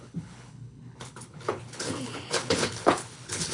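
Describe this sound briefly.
Clear plastic eyelash cases clicking and rattling against each other and a perforated metal bin as they are rummaged through and picked out, a string of irregular light clicks.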